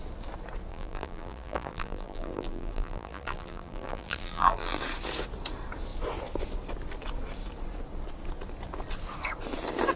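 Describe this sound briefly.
Close-miked chewing and biting of spice-coated skewered food, full of wet mouth clicks.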